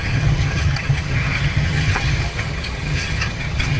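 Skis sliding and scraping over packed snow, with a fluctuating low rumble of wind buffeting the body-worn camera's microphone as the skier moves.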